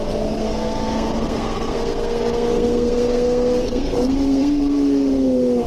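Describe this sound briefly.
Honda Civic Type R FN2's 2.0-litre four-cylinder engine heard from inside the cabin under hard driving.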